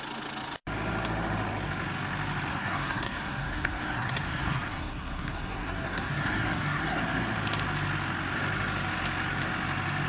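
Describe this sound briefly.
Land Rover Defender engine running steadily as the truck crawls along a rough off-road track, heard from inside the cab, with occasional short knocks and clicks.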